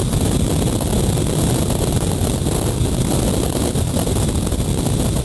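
Wind buffeting the camera microphone: a steady, low rumbling blow, with breaking surf mixed into it.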